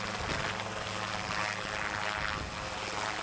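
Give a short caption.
Small light helicopter hovering low over the ground: the engine runs steadily under the rapid chop of the rotor blades.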